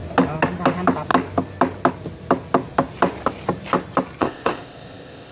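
Meat cleaver chopping raw duck meat on a chopping block: a quick, even run of about four knocks a second, mincing the meat for larb, then stopping.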